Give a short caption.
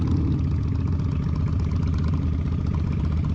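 Motorcycle engine running steadily, its pitch rising and falling slightly a few times.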